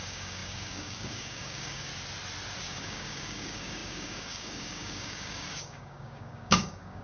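Compressed-air paint spray gun hissing steadily as it lays a coat of paint on a car body panel, cutting off about five and a half seconds in. A few sharp clicks follow near the end, the first the loudest.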